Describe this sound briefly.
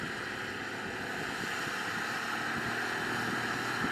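Engine of a homemade farm truck running while hauling a full load of rice sacks.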